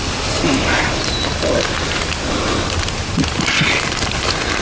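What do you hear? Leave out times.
Wood fire crackling in a steel drum fire pit.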